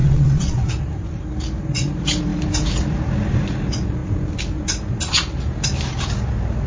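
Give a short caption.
A metal spoon stirring and tossing chopped vegetables and sprouts in a metal bowl, with many irregular clinks and scrapes of the spoon against the bowl.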